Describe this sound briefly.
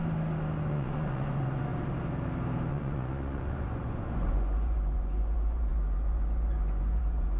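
John Deere tractor's diesel engine heard from inside the cab.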